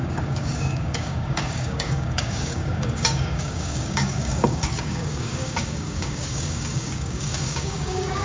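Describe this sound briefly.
Rice sizzling on a hot teppanyaki steel griddle while a metal spatula scrapes and taps against the plate, giving short sharp clicks scattered throughout over a steady low hum.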